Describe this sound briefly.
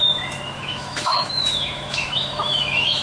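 Javan pond heron calling.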